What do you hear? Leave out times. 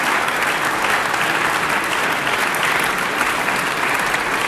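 Audience applauding steadily after an orchestral performance, a continuous wash of clapping.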